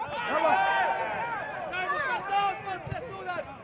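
Several men shouting over one another at an amateur football match while play is on, their voices overlapping in excited calls.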